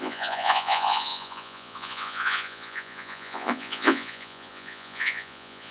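Sports drink poured from a plastic bottle into a glass mason jar, the pouring note rising as the jar fills. A few light knocks follow.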